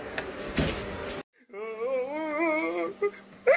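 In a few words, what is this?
laughter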